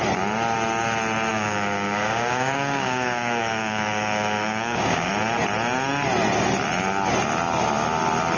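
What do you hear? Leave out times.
Large two-stroke chainsaw ripping lengthwise through a huge merbau log, running hard without a break.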